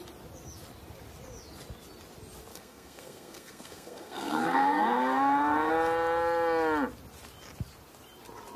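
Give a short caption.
Cattle mooing.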